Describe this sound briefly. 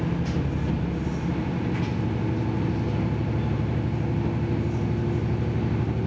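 Cabin sound of a KiHa 40 series diesel railcar under way: the underfloor diesel engine's steady drone over the rumble of the wheels on the track.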